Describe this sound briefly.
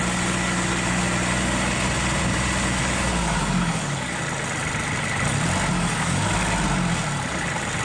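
1999 Kubota B2400 compact tractor's three-cylinder diesel engine running hard as the tractor is driven about in snow.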